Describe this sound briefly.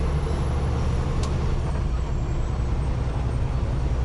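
Steady low drone of a Peterbilt 389 semi truck's diesel engine, heard from inside the cab as the truck pulls onto the highway, with a couple of short voice sounds from the driver.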